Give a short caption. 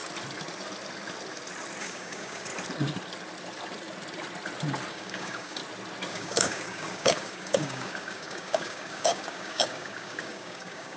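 Tap water running steadily into a plastic bowl of ice water, with scattered sharp knocks and clicks from a knife and hands working a carp on a wooden cutting board.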